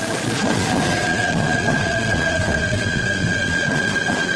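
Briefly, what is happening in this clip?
Shinano Railway electric train arriving and slowing past the platform. Its motor whine falls slowly in pitch as it brakes.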